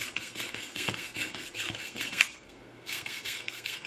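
Plastic push-down whisk being pumped by hand, its spiral shaft rasping in quick repeated strokes as the whisk head spins; the strokes pause briefly about two and a half seconds in, then start again.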